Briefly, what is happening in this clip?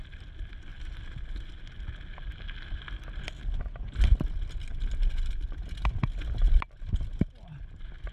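Mountain bike ridden fast down a dirt trail, heard from a GoPro mounted on the bike: knobby tyres rolling and rattling over the dirt, wind rumble on the microphone and a steady high whir.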